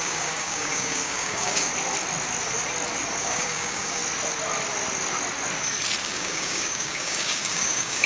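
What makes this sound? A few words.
insect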